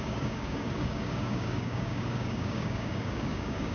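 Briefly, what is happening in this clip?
Engine of a LARC-XV amphibious cargo vehicle running with a loud, steady drone and a low hum, heard from aboard the vehicle.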